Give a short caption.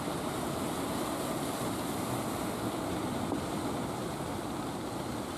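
Ocean surf.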